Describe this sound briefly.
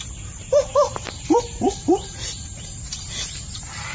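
Steady high insect drone of the forest.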